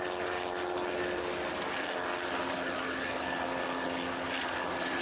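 Steady droning of a ship's diesel engine carrying across the water, holding several even tones over a hiss of wind and water, with a short louder rush of noise right at the start.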